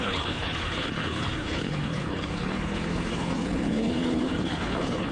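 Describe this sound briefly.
KTM dirt bike engine running under throttle as it rides along a dirt trail.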